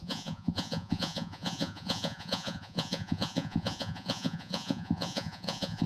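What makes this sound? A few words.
hand pump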